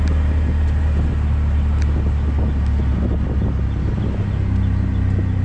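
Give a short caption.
Moving tuk-tuk heard from inside its carriage.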